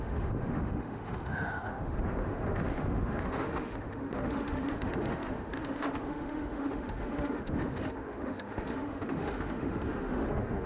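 Mountain bike rolling fast down a dry dirt trail: tyres crunching over dirt and loose stones, the bike rattling over bumps with a steady run of small clicks and knocks, and wind rushing on the microphone.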